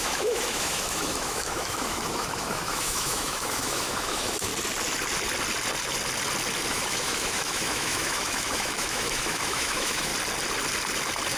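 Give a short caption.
Steady trickling of running water, with a few short faint blips, some coming in pairs, and one sharp click.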